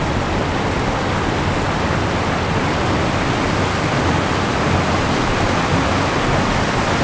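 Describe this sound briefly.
A vehicle driving past on a wet, slushy street.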